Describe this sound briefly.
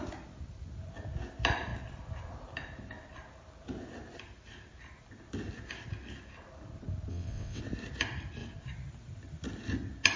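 Kitchen knife cutting an onion on a ceramic plate: irregular clicks and clinks of the blade striking the plate.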